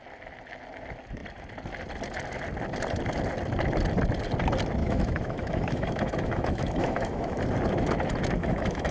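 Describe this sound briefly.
Downhill mountain bike riding over a gravel and dirt trail.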